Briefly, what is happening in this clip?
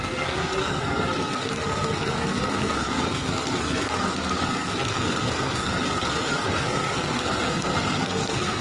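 Heavy rain pelting a moving car's roof and windshield, heard from inside the cabin, mixed with the car's steady road noise. A faint steady high tone runs underneath.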